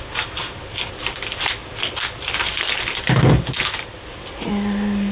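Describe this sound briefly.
Scissors snipping a small strip of paper trim, with paper rustling as it is handled.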